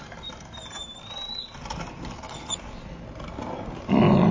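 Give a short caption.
Hand-cranked Husqvarna meat grinder being turned.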